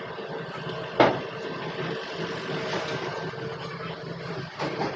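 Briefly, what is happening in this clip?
Trucks driving off a ferry over its steel loading ramp: engines running under repeated metallic clanks and bangs from the ramp.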